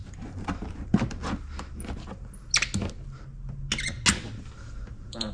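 Scattered short squeaks and light taps of wet paint protection film being pressed and rubbed into place around a truck fender's edge.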